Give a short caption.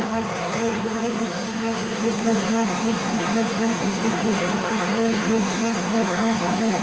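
DJI Mavic quadcopter's four propellers whining steadily in flight, heard up close from a camera mounted on the drone's body. The pitch shifts slightly a few times as the motors change speed.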